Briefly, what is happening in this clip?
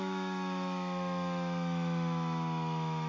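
ACA Cyclone 125 siren winding down, its chord of tones falling slowly and steadily in pitch.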